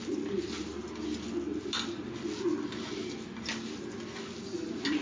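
A hand squishing and mixing mashed potato stuffing in a stainless steel bowl, with a few sharp taps against the bowl, the loudest about two seconds in. A bird coos steadily in the background throughout.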